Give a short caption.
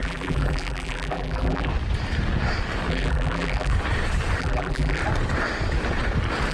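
Wind buffeting the microphone of a camera on a moving mountain bike, a steady rumble with a few brief knocks.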